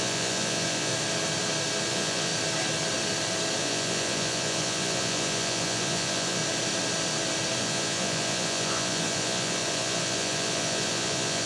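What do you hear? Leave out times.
Large shop vac (wet/dry vacuum) running steadily, a constant rush of air with several steady whining tones, its hose drawing yellow jackets out of a nest entrance.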